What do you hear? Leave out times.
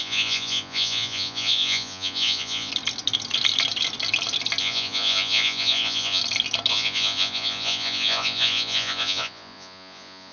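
Breaded patties deep-frying in hot oil.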